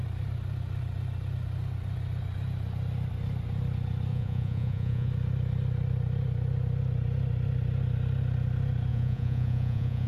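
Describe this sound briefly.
Kawasaki Z900RS Cafe's 948 cc inline-four engine idling steadily.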